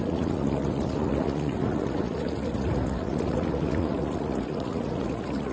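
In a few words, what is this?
water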